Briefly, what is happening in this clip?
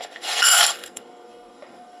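Dry cat kibble poured from a plastic cup into stainless steel bowls.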